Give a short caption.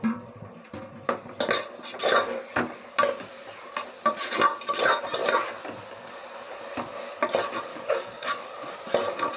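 Metal slotted spoon scraping and clinking against an aluminium pressure cooker, stirring chopped tomatoes frying in oil and masala, over a steady sizzle.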